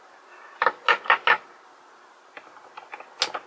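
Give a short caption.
18650 lithium-ion cells being handled and set down, giving irregular sharp clicks and taps, a few in quick groups of two or three, as the hard cylindrical cells knock against each other and the tabletop.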